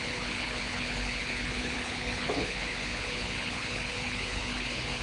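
Steady background hiss with a low, even hum, and a brief soft handling sound about two and a half seconds in as cables are plugged into the DJ equipment.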